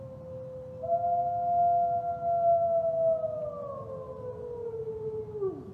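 Wolves howling: two long howls overlap at different pitches, each sliding slowly downward. The louder one comes in about a second in and drops away sharply near the end.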